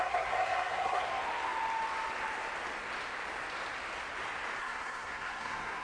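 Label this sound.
applause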